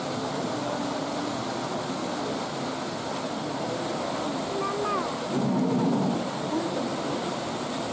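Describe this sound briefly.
Steady rush of water in the polar bear pool under the chatter of visitors' voices.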